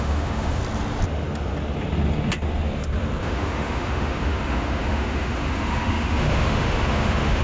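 Steady low rumble and rushing of rooftop air-conditioning machinery running, with a few sharp clicks in the first half.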